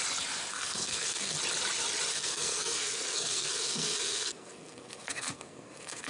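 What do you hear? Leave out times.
Kitchen tap running steadily over leafy greens in a bowl in the sink.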